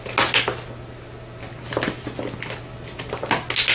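Crinkling and crackling of an MRE's plastic outer bag being gripped and pulled at to tear it open, with a cluster of sharp crackles near the end.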